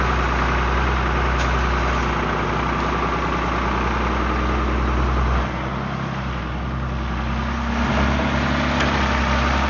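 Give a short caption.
Diesel engine of a grab dredger running steadily, its note shifting as the bucket digs mud and loads it into a hopper barge.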